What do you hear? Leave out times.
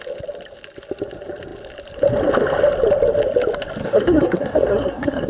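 Underwater sound picked up by an action camera in its waterproof housing: water sloshing and bubbling around it, with a steady crackle of tiny clicks.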